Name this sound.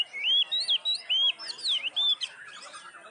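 magpie-robin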